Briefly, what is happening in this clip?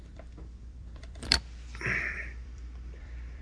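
A few small sharp clicks and light handling noises at a workbench.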